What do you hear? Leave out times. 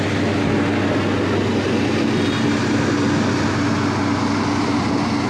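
Passenger train moving through the station below.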